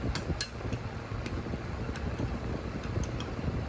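Spoon and fork clinking and scraping against a plate, several short sharp clicks, a few in quick succession in the first second, over a steady low background hum.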